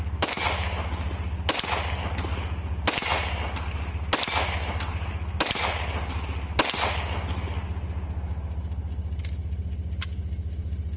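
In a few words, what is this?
gunshot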